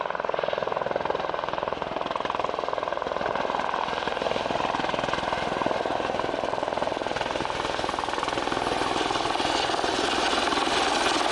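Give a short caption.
Airbus H130 (Eurocopter EC130 T2) helicopter coming in to land: steady rotor chop and turbine noise that grows louder as it nears.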